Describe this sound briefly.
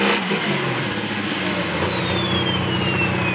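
Turbocharged diesel pulling tractor engines running hard.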